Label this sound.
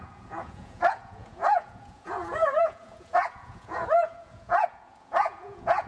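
dog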